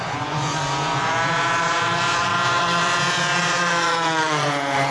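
Radio-controlled model warbird airplane engines and propellers droning in flight. One engine's pitch rises about a second in, holds, and falls away near the end, over a steadier low drone.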